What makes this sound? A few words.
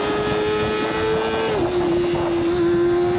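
motorcycle engine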